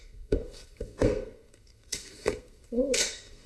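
Cardboard trading-card boxes and their plastic wrapping being handled and opened: a series of irregular sharp clicks and snaps, the loudest about a second in, with some light rustling of wrap.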